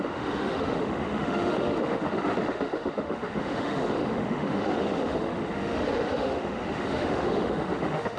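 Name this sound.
passenger train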